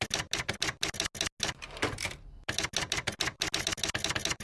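Typewriter keys striking in a quick run, several strikes a second, with a short pause about halfway through.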